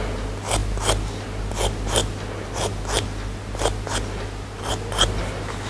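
Tip of a rubber-bulb slip trailer scratching lightly across a dry clay bowl as coloured slip is trailed on: faint short scratches, mostly in pairs, about one pair a second.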